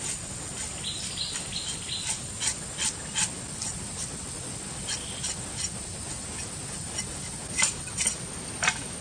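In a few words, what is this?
cleaver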